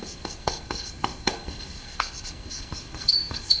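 Dry-erase marker writing on a whiteboard: a run of quick scratchy strokes, with two short high squeaks of the felt tip near the end.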